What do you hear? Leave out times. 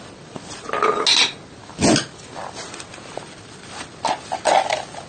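Metal tools and motorcycle parts being handled and set down.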